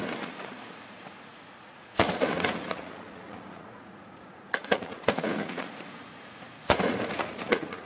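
Aerial firework shells bursting one after another: a sharp report at the start, another a little over one and a half seconds in, a quick cluster of cracks around five seconds, and two more near the end. Each report is followed by smaller cracks and a fading rumble.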